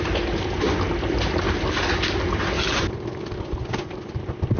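A spatula stirring thick meat sauce in a large stainless steel pot, with wet squelching and scraping strokes. A steady hum underneath stops about three seconds in.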